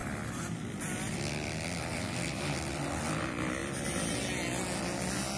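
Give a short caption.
Several motocross dirt bikes racing together, their engines revving with overlapping notes that rise and fall as the riders work the throttle over the jumps.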